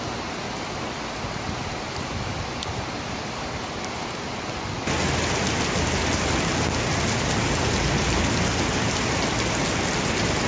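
Steady rain falling. About five seconds in it changes suddenly to louder, heavier rain splashing on wet pavement.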